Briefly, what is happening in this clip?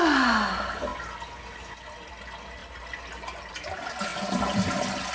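Toilet being flushed: water rushing through the bowl.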